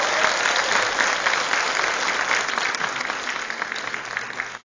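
Audience applauding: dense clapping from many hands that tapers slightly and cuts off abruptly near the end.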